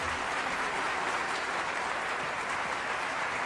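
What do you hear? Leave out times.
A concert audience applauding.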